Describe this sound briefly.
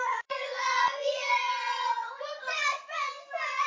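A young girl's high, wordless voice held in long notes that waver in pitch, about four stretches with short breaks between them.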